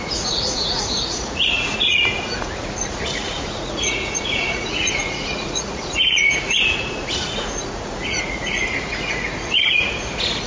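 A bird calling over and over in short chirpy phrases, often two in quick succession, every second or two, over a steady background hiss.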